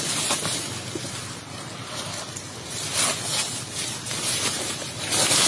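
Steady rushing wind noise on the microphone, swelling loudest about five and a half seconds in.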